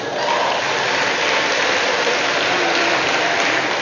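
Audience applauding in a large hall, swelling about half a second in and then holding steady.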